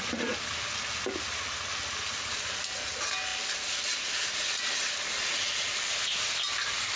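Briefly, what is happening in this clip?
Chopped shallots, green chillies and tomatoes sizzling in oil in an iron kadai as a ladle stirs them, a steady frying hiss.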